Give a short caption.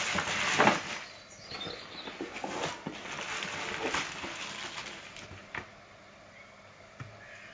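Plastic bag of ion-exchange resin crinkling and rustling as it is opened and handled, with a few sharp clicks.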